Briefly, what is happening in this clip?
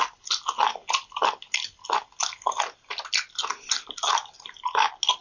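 Close-miked chewing of raw beef omasum and raw beef liver.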